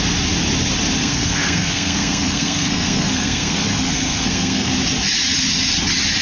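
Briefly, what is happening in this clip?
Pneumatic jolt squeeze moulding machine running with a steady hum.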